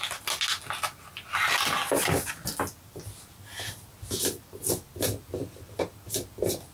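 Crinkling of a clear plastic bag as a small plastic diffuser is unwrapped, then a string of light clicks and taps as the diffuser is handled.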